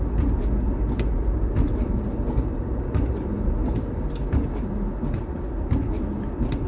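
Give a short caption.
Steady low rumble of a car's engine and tyres, heard from inside the cabin as it creeps forward in slow traffic on a snowy road.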